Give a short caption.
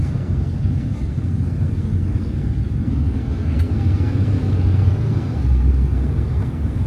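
City street traffic.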